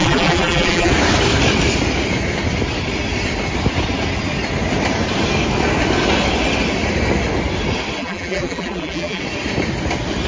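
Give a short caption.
Freight cars of a Norfolk Southern mixed freight train rolling past close by: a steady rumble of steel wheels on the rails, with clacking over the rail joints.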